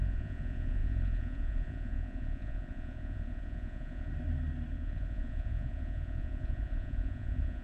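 Off-road Jeep's engine running at low revs as the vehicle crawls slowly forward, a steady low rumble.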